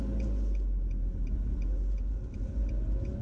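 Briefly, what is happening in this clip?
Inside a car cabin on the move: a steady low rumble of engine and tyre noise as the car pulls away and drives along.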